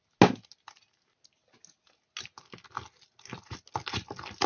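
Boiled potatoes and milk being pounded with a hand potato masher in a stainless steel pot: a single knock about half a second in, then quick, uneven squelching strokes from about halfway through.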